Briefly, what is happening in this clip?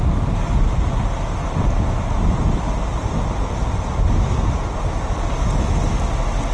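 Wind buffeting the microphone of a camera mounted on the outside of a moving car, with the tyres hissing through shallow water on the flooded salt.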